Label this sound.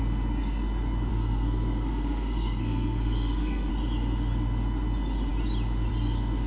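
electrical hum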